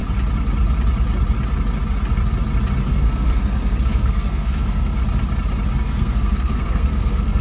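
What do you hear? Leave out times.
Car driving, with a steady low rumble of engine and road noise that doesn't change.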